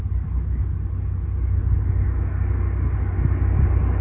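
Distant SU45 diesel locomotive hauling a passenger train: a low, steady engine rumble that grows gradually louder as the train approaches.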